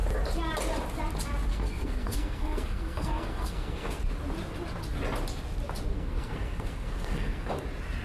renovierungsarbeiten and en hausfassaden in den wohnblöcken, nachmittags
soundmap nrw:
social ambiences, topographic field recordings